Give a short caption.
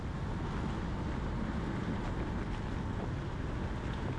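Wind rushing and buffeting over a bike-mounted GoPro's microphone while riding at speed on a road bike: a loud, steady low rumble.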